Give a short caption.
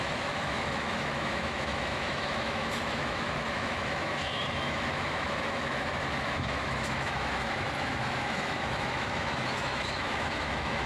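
Diesel regional train idling at the platform: a steady engine hum with a faint high whine.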